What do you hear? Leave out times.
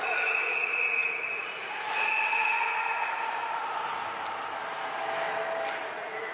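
Ice hockey rink sound during youth play: spectators' voices shouting and calling in drawn-out cries, over scattered sharp clacks of sticks and puck on the ice and boards.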